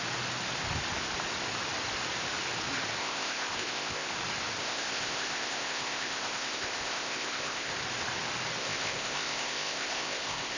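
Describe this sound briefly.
Steady rushing of water from a small rock waterfall spilling into a pond.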